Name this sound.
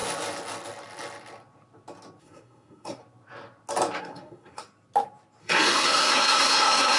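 metal lathe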